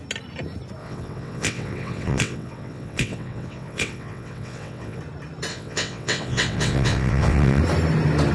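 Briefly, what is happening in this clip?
A hammer striking steel as the split lock ring is driven onto a truck wheel rim.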